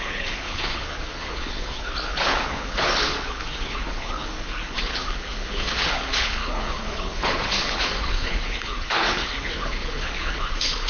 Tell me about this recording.
a second hand factory hall with used furnitures and kitchen elements in all size - metal pieces are sorted by a worker, soundmap d - social ambiences and topographic field recordings